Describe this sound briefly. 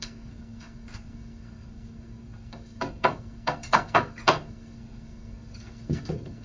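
Red rubber mallet tapping bolts into the wooden frame of a loft bed.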